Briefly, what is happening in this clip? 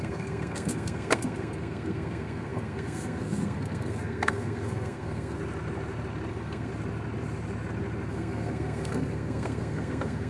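A car driving slowly along a rutted dirt track: steady engine and road noise with scattered knocks and rattles from the bumps.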